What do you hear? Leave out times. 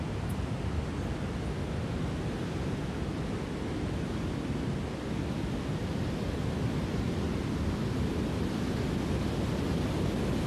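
Whitewater river rapids rushing, a steady even wash of water noise.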